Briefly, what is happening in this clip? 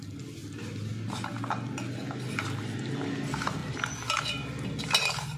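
Boiled drumstick pieces coated in spices and gram flour being mixed by hand in a steel bowl, with irregular clinks of pieces and fingers against the metal.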